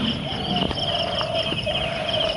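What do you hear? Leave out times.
A steady, high-pitched insect chorus trilling on and on, with birds calling now and then over it.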